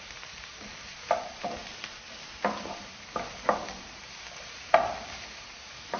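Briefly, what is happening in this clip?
Chopped onion and capsicum frying in oil with a steady sizzle, while a stirring utensil scrapes and knocks against the pan at irregular intervals.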